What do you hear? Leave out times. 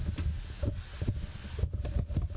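Steady low hum under scattered sharp clicks and knocks of parts being handled at a repair bench.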